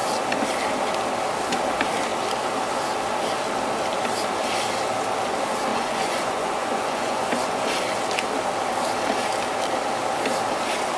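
Steady mechanical rumble and hiss with scattered faint clicks as a sewer inspection camera's push cable is fed down the line.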